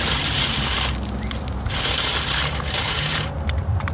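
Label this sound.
RC truck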